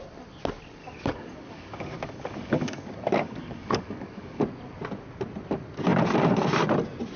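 Sharp clicks and knocks from a solar electric-fence charger being fitted onto its ground rod and handled, with about a second of dense rattling and scraping near the end.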